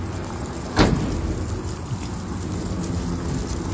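A single sharp thump about a second in, echoing off concrete in a parking garage, over a steady low rumble.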